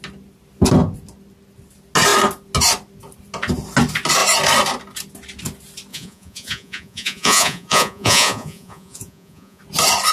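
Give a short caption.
Kitchen utensils and a mortar being handled: a few hard knocks and several short scraping sounds at irregular intervals.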